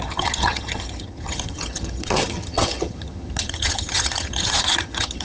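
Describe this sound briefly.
Foil trading-card pack being torn open and its wrapper crinkled, amid short rustles and clicks of a card box and cards being handled.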